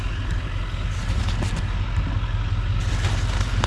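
A steady low rumble of an idling vehicle engine, with faint crinkling of paper towels.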